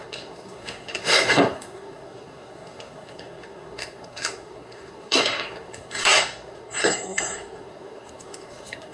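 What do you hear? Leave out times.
Metal rods, nuts and a 3D-printed plastic frame being handled and set down on a table: scattered clicks and short clatters.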